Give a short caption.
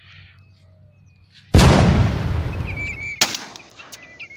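Four 12-bore shotgun shots.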